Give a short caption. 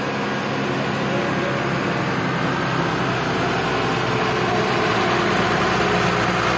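Diesel engine of a Tata bus running steadily as it approaches, its low hum growing gradually louder.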